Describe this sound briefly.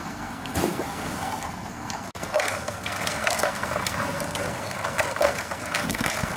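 Irregular crunching and clattering.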